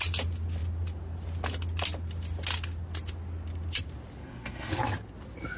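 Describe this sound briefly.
Metal tent poles clicking and clinking as they are fitted into the apex of a two-pole tipi tent.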